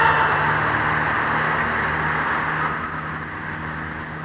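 High whine of a small foam RC airplane's tiny 7mm brushed motors and props passing close by, then fading as it flies off. A steady low hum runs underneath.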